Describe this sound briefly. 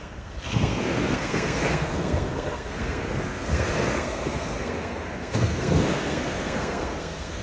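Small waves lapping on a sandy shore with wind rushing over the microphone, swelling and easing by turns.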